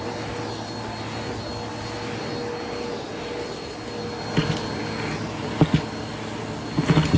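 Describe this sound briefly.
Vacuum cleaner running steadily with a whine through a hose and brush tool pushed over carpet, picking up small debris.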